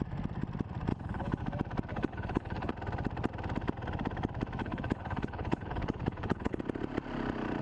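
Trials motorcycle engine idling, heard close up from a camera mounted on the bike, its firing a fast, even stutter.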